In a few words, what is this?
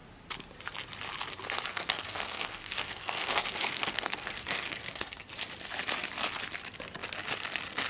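plastic bag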